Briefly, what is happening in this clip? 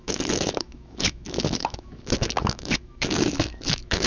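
Fishbowl beads in clear slime crunching and crackling as a mini microphone is pressed and poked into them, picked up right at the microphone.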